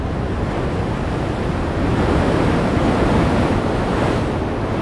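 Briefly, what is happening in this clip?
Ocean surf: a steady wash of sea noise.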